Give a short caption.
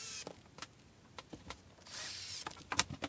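Cordless drill/driver running in a series of short bursts as it drives screws through bumper feet into a hardwood cutting board.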